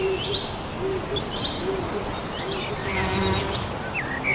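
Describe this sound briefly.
Garden ambience: small birds chirping in short, scattered phrases.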